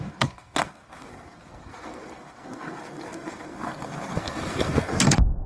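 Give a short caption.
Skateboard wheels rolling on rough asphalt, getting louder.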